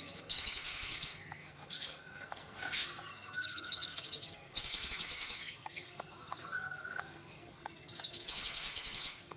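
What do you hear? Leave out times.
Caged mantenan (a minivet) singing.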